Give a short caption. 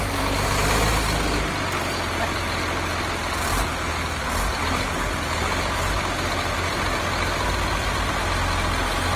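Caterpillar 966 wheel loader's diesel engine running under load as it holds a crawler tractor up on its forks.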